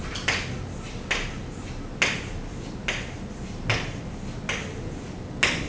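Chalk drawing on a chalkboard: a run of short, sharp tapping strokes, about one a second.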